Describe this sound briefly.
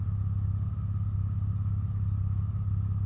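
DeLorean's 3.0-litre PRV V6 idling steadily in gear at about 750 RPM through its exhaust, a low, even drone.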